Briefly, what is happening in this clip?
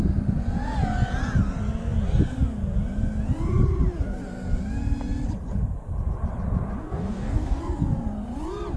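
FPV racing quadcopter's brushless motors and propellers whining, heard from the onboard camera. The pitch rises and falls over and over as the throttle is worked through low fast passes, over a steady rush of wind on the microphone.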